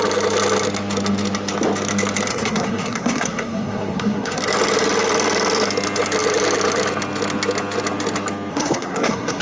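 Sewing machine stitching around a pocket bag at a short 1.2 mm stitch length, running steadily with louder spells near the start and around the middle. A few small clicks near the end.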